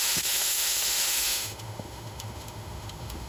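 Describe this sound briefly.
Sliced scallions and red and shishito peppers sizzling in a hot oiled pan as they are stirred, with light clicks of the utensil.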